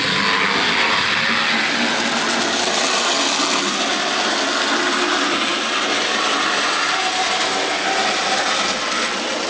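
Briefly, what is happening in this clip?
N gauge model tank locomotive running along the track.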